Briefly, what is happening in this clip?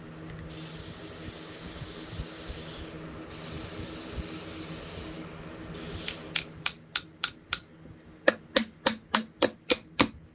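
WD-40 aerosol sprayed in several hissing bursts onto the seized worm screw of an adjustable wrench.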